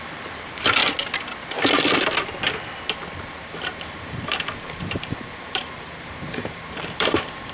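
Scattered light clicks and rustles, the loudest a short burst about one and a half seconds in. Right at the end, a golf club strikes a teed ball in a drive.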